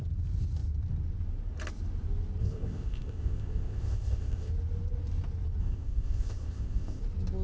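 Small sedan driving slowly over a rough dirt road: a steady low rumble of engine and tyres, with the engine note rising and falling gently in the middle.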